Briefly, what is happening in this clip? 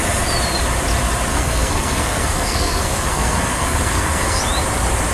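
A G-scale garden model train running past on its track.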